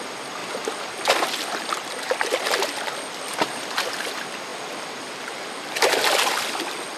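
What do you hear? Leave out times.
Water running steadily, with several splashes.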